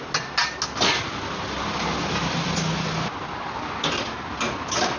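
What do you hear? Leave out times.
Irregular sharp knocks and clatter of food-preparation work over a steady low background rumble.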